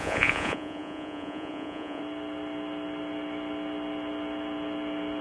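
A second of hiss with a brief faint voice fragment. Then, from about half a second in, a steady electrical hum of several held tones on a muffled, telephone-like audio line.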